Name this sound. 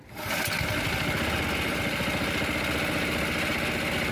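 outboard motor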